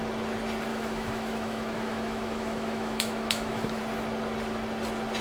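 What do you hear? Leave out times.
Steady room hum from a running motor or appliance.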